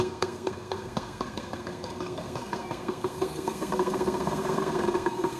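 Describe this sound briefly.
Small motorbike engine running with a fast, even putter.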